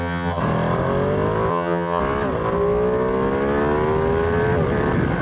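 Ducati Panigale V2's twin-cylinder engine accelerating hard, its pitch rising steadily, with two brief breaks about two and four and a half seconds in as it shifts up. Wind noise rushes over the helmet-mounted mic underneath.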